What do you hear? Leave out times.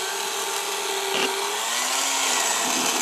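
Electric hand mixer running, its beaters whipping butter into mashed potatoes in a stainless steel pot.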